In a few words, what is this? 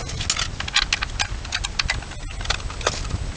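handling noise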